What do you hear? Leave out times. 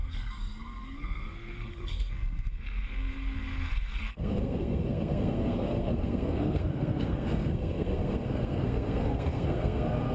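Car being driven hard around a track, heard from a camera on its bonnet: the engine note repeatedly rises and falls under heavy wind noise on the microphone.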